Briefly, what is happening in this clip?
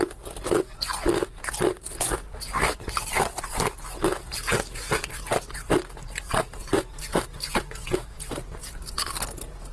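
Crushed ice being chewed and crunched between the teeth, close to a clip-on microphone.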